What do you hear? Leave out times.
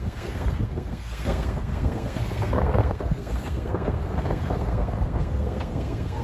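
Wind buffeting the microphone and water rushing past the hull and through the wake of a small fishing boat under way, over the steady running of its Mercury outboard motor. The loudness swells and dips with the gusts and the chop.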